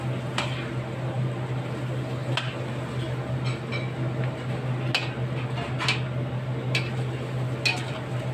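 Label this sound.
spatula in wok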